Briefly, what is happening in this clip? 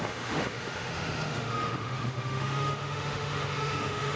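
Snowmobile engine running steadily at trail speed, its pitch dipping and rising again several times as the throttle eases and opens.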